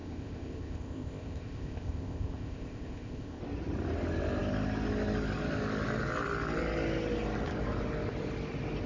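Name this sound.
bus engine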